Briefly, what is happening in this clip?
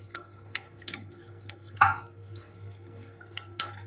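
Irregular light clicks and knocks, a few louder, from hands working on a ceramic western toilet and its fittings, over a faint steady hum.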